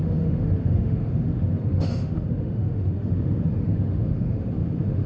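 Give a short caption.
Steady low rumble of a jet airliner's engines and airflow heard inside the cabin during the descent to landing.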